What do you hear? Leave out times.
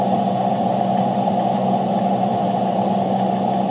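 Freightliner truck's engine running steadily, heard from inside the cab as an even drone that holds the same pitch throughout.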